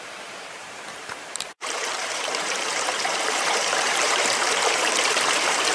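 Mountain creek water flowing over rocks. It is faint at first, then after a brief cut to silence about one and a half seconds in, the water rushing through a shallow, rocky riffle is louder and steady.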